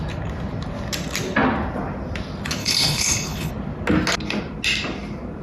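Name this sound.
plastic bottle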